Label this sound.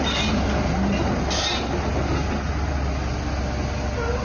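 excavator engine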